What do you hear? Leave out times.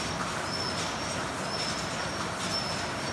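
ZSL-31 automatic paper cup forming machines running: a steady mechanical clatter of cams and forming heads.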